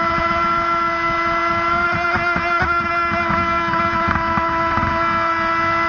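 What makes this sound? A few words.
RC boat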